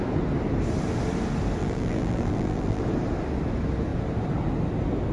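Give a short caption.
Kintetsu 80000 series "Hinotori" limited express pulling out of an underground station platform.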